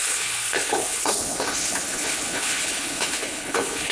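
A metal ladle stirring chicken in a steel wok, with repeated sharp clinks and scrapes against the wok. Under it the sauce sizzles steadily.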